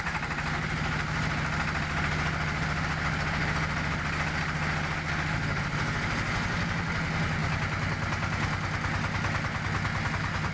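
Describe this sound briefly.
Wooden river motorboat's engine running steadily under way.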